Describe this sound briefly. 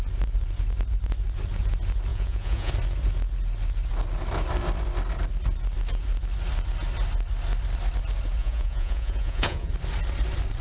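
1948 Dodge 1.5-ton truck under way, heard from inside the cab: its flathead six engine and spur-gear transmission give a steady loud low rumble, with whining tones that fall and rise as the gears are changed.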